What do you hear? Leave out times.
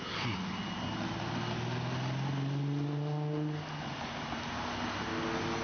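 A car accelerating away.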